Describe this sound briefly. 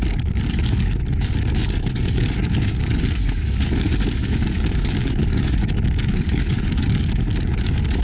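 Powerboat running at speed, heard from a bow-mounted GoPro: a loud, steady rush of wind over the camera with the boat's engine drone underneath, full of small rapid buffets.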